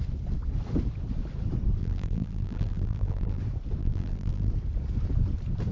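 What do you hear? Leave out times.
Wind buffeting the microphone in a steady, gusting rumble, over the rush of water along the hull of a small sailboat under way, with brief splashes and slaps of water against the bow.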